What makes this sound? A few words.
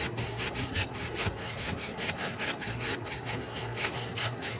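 dough rolling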